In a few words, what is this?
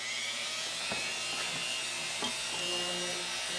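rotary tool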